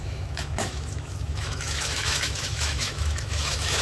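Rustling and crinkling of a badminton racket's cover bag and plastic wrapping being handled, with two light clicks within the first second.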